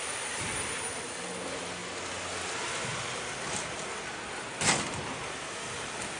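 Steady noise of a robotics competition field: robots driving amid the hall's hubbub, with one sharp, loud thump about four and a half seconds in.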